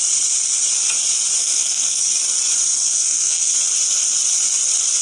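Rice-and-coconut batter sizzling steadily as it is poured into a hot oiled kadai, with a light tap near the end.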